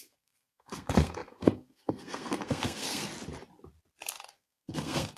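Handling noise from a phone gimbal and its foam-lined hard carrying case: a few dull knocks and a longer stretch of rubbing and rustling, with shorter bumps near the end, as the gimbal is lifted out and the case is shut.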